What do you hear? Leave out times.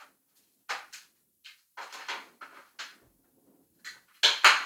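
Handling noise as a flat HDMI cable is plugged into a clear plastic Raspberry Pi case: an irregular string of plastic clicks and knocks against a glass tabletop.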